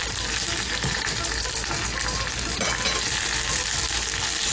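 Tadka: mustard seeds and a dried red chili sizzling and crackling in a little hot oil in a small cast-iron kadai, as curry leaves go in. A steady hiss with many small pops, and a brighter crackle about three seconds in.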